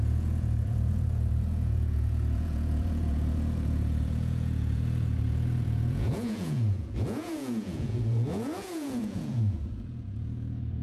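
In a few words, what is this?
motorcycle engine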